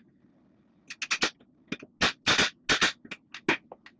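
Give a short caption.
Cordless drill driving screws into wooden stool legs, sped up.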